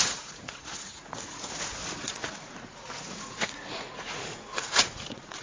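Footsteps on dry ground and the rustle of dry bean plants brushed in passing, with a few sharp clicks, the loudest just after the start and another about four and a half seconds in.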